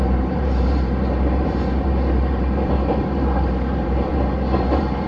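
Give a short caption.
Train running, heard as a steady low hum with a rumbling noise and steady tones above it.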